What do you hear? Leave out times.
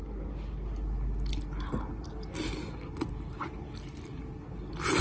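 Close-miked chewing and biting of spicy sauced instant noodles.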